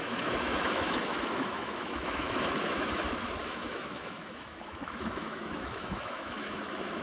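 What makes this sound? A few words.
waves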